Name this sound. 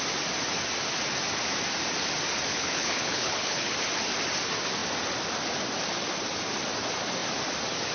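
water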